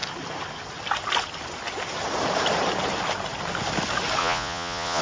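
Steady wash of sea water on a rocky shore, with a few faint clicks about a second in.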